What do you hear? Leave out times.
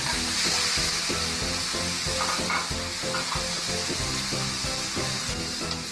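Stir-frying in a wok: pork belly and chili–shrimp paste sizzling loudly in hot fat while a spatula tosses them, with sharp scraping clicks of the spatula against the wok.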